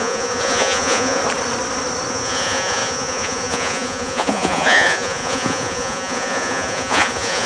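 Honeybees buzzing steadily in a low hum around an open hive as frames covered in bees are lifted out, with a few light knocks from the frames being handled.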